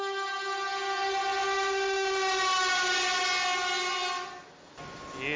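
Locomotive horn sounding one long, steady blast of about four and a half seconds as a train approaches. A man speaks briefly near the end.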